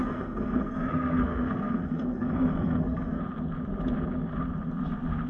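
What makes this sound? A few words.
water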